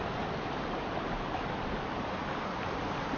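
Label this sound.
stream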